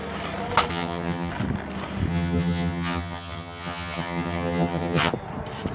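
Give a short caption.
Plastic wheels of a toy car rolling on a painted concrete ledge as it is pushed by hand: an uneven low rumble with several sharp clicks.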